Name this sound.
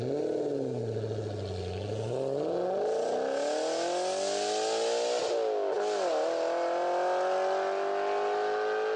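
car exhaust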